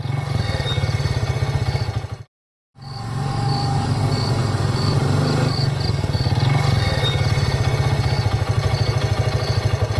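Motorcycle engine running as the bike rides along, cut off abruptly about two and a half seconds in; after a short silent gap the engine is heard again, running steadily until it cuts off near the end.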